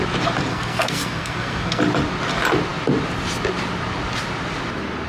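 Irregular light clicks and knocks of objects being handled, over a steady low hum; the knocks die away about four and a half seconds in.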